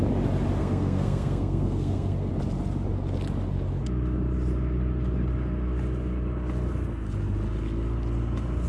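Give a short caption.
Boat outboard motor running steadily under way.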